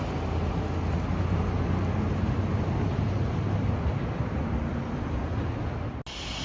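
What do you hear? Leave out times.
City street traffic around streetcar tracks: cars and trams passing with a continuous rumble.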